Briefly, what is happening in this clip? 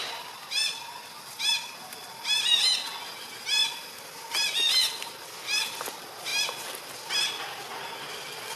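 A bird calling over and over.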